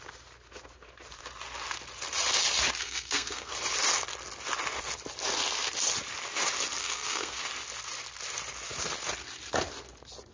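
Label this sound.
packaging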